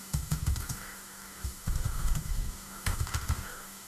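Typing on a computer keyboard in three short runs of keystrokes, each keystroke a click with a dull low thump, over a faint steady low hum.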